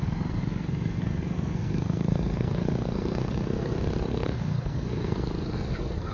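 Small motorbike engines running steadily as a group rides along together, the nearest engine droning loudly at a fairly even pitch.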